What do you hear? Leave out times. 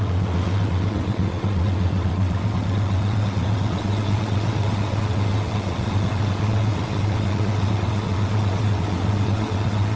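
Fire truck's engine running as it drives, with road and wind noise.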